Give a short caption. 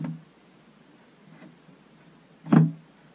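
Three dull knocks.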